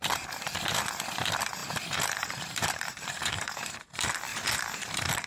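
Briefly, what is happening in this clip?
Close-miked ASMR trigger sounds, mostly clicks.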